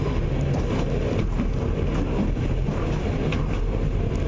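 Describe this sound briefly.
Passenger train running along the track, heard from inside the carriage: a steady rumble of wheels and running gear.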